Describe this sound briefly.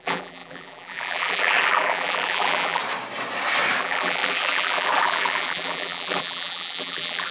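5V crimp sheet-metal roofing panel scraping and sliding across wooden roof purlins as it is pushed up into place, in a few short scrapes.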